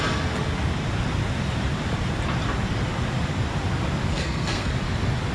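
Steady low wind rumble on the microphone, with a few faint, brief high sounds, one just after the start.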